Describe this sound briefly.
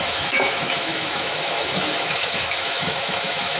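Hot oil sizzling steadily around battered fritters deep-frying in a kadai, with several sharp clinks of a perforated metal skimmer against the pan as they are stirred and turned. They are being fried until they turn red and crisp.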